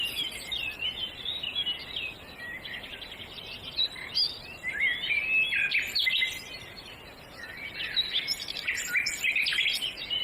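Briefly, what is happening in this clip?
Small birds chirping: many short, quick chirps overlapping one another, in three busy spells with quieter gaps between.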